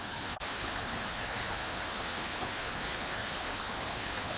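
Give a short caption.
Steady hiss of rain and traffic on wet roads.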